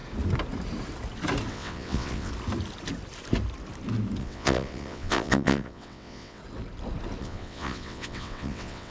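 Wind buffeting the microphone on a drift boat, over water slapping against the hull. Several sharp knocks from inside the boat, the loudest a quick cluster about five seconds in.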